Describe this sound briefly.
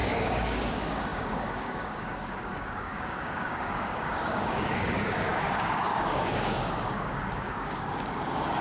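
Road traffic on a busy multi-lane road: cars pass by one after another in rising and falling swells of tyre and engine noise.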